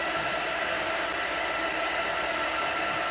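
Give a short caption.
Electric mobile pig-feed cart running, its motor and conveyor driving feed out through the overhead delivery arm: a steady whir with several high, even tones over a hiss.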